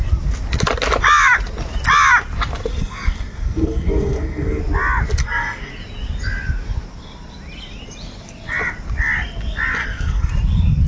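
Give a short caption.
A flock of house crows cawing in harsh bursts, several birds calling at once.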